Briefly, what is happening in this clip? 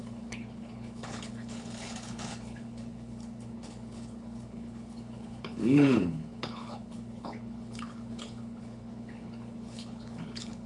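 A metal fork clicking and scraping against a dish while a man chews, over a steady low hum.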